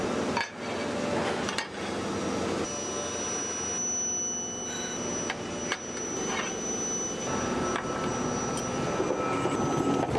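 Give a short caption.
Bolt-making factory machinery running: a steady mechanical din with thin high whines and occasional knocks, changing abruptly several times as the sound moves from one machine to another.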